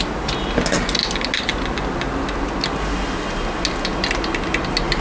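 Light clicks and taps of the small plastic parts of an HBS 900 Bluetooth neckband headset being handled and fitted together, a cluster of them about a second in and a few scattered ones later.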